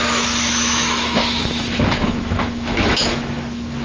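Small-room tone with a steady low hum, broken by a few soft knocks and rustles as a person sits down and settles into a gaming chair, the last and loudest about three seconds in.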